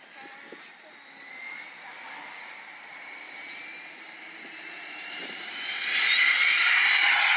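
Electric 1/8-scale RC monster truck on an 11.1 V LiPo making a full-speed run: a high-pitched motor and gear whine grows louder as the truck approaches and becomes loud from about six seconds in as it comes close.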